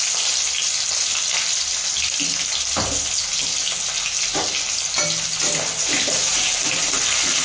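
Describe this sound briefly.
Oil sizzling steadily in a steel kadai on a gas stove.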